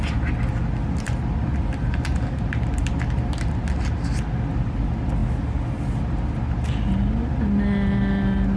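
Photocards and plastic binder sleeves being handled: light clicks, taps and rustles scattered throughout, over a steady low background rumble. A little before the end a voice gives a short held hum.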